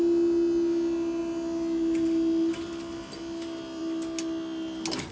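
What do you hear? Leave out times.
Level crossing barrier machine's motor running with a steady hum as the barriers are raised.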